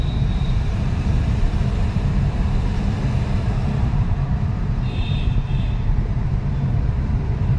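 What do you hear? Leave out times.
Steady low engine rumble and road noise of a vehicle driving through city traffic.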